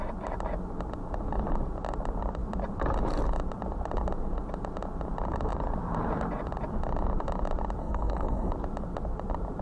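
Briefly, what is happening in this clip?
A car driving slowly, heard from inside the cabin.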